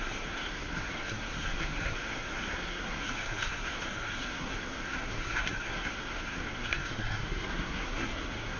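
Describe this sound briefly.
Fast-flowing river water rushing and splashing against a kayak's hull, with the paddle blades dipping into the water now and then.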